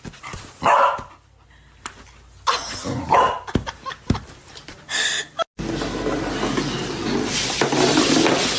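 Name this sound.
dog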